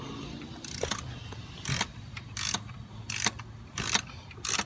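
Hand ratchet wrench clicking in short bursts, one back-swing about every three-quarters of a second, as a thermostat housing bolt is run down and tightened.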